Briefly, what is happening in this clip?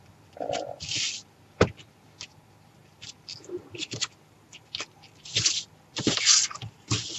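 Hands pressing and patting a sheet of bubble wrap used as a stamp onto a paper puzzle piece on a tabletop: quiet scattered taps with short rustling scuffs of plastic on paper.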